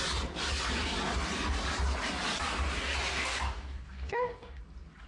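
Garden-hose spray nozzle with a shampoo canister attached, spraying soapy water into a dog's thick wet coat: a steady hiss that stops a little under three and a half seconds in. A brief short whine follows.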